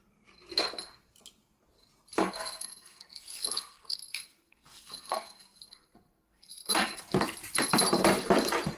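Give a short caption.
A cat's claws scratching and scrabbling against a cardboard box as it grabs and wrestles a feather teaser. The scratching comes in several spells.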